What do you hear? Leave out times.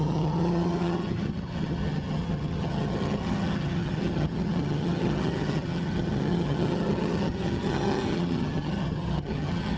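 Kawasaki ZX-10R's inline-four engine heard on board while riding, with wind rushing over the microphone.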